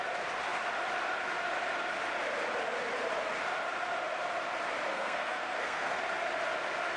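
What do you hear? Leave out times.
Football stadium crowd applauding steadily.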